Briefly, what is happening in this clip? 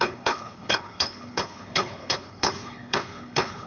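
Hammer tapping a 30 mm bullet-head nail through a spearhead's socket into its wooden haft. It starts with a couple of light taps.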